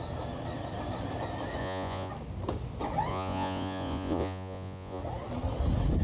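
Battery-powered Power Wheels ride-on toy quad driving over grass: its electric motors and gearboxes whining, with the plastic wheels rumbling. A sharp knock about four seconds in, and the rumble swells about a second later.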